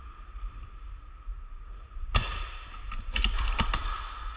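Airsoft guns firing in an indoor close-quarters field: one sharp pop about halfway through, then a quick run of four or five snappy shots.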